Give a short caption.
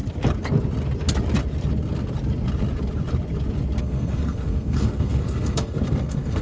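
A car driving slowly, heard from inside the cabin: a steady low engine-and-road rumble with frequent rattles and clicks as the tyres run over cobblestones.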